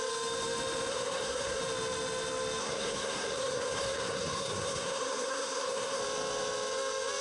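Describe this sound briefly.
Morphite 180 FPV quadcopter's brushless motors and propellers whining in flight, heard through the onboard camera's mic: a steady, loud whine whose pitch wavers slightly with throttle, over a hiss of prop wash.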